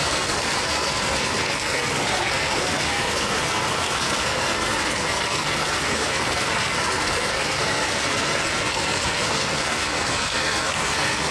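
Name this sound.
running water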